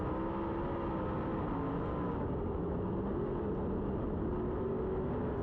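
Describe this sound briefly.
Onboard sound of a 410 sprint car's V8 engine racing on a dirt track, its pitch rising and falling continuously with the throttle, broken by several abrupt cuts.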